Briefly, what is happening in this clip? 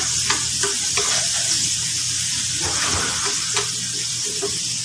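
Chopped garlic sizzling in hot butter and oil, frying toward golden brown, with a steady hiss.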